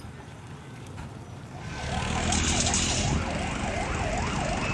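An emergency vehicle's siren in a fast yelp, rising and falling about three times a second, comes in about two seconds in and gets louder.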